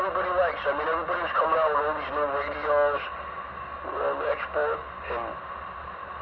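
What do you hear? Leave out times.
Speech coming over a CB radio: voices talking in narrow, band-limited sound over a steady radio hiss.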